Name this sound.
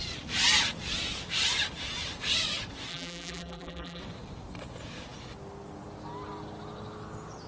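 fishing pole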